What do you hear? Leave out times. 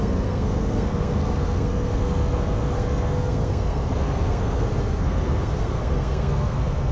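Cab noise of a mid-1980s Tiffin Allegro motorhome on a Chevy P30 chassis driving uphill at highway speed: a steady engine drone with tyre and road noise and a low hum. No rattles are heard.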